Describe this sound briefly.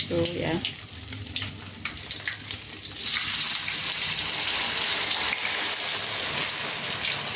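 Battered stuffed tofu deep-frying in a wok of hot oil.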